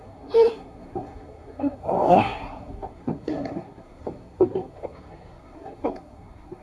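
Irregular knocks and clatter of equipment being handled and moved past a wooden gate, with sharp hits about half a second in and again about four and a half seconds in, and a longer scraping rattle, the loudest, near two and a half seconds in.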